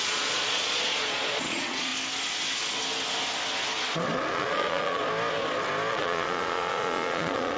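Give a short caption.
High-performance drag cars' engines revving hard, their pitch rising and falling again and again, with the sound changing abruptly several times as one car's revving gives way to another's.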